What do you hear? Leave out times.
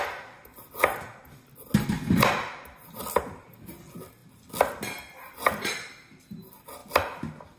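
Chef's knife chopping vegetables on a wooden cutting board.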